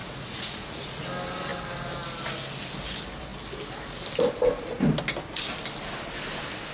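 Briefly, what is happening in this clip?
Skewered meat sizzling over hot charcoal in a mangal grill: a steady soft hiss throughout.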